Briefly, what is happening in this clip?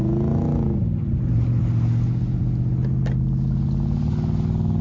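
Four-wheel-drive engine working under load as it tows a boat trailer up soft beach sand, running loud and steady.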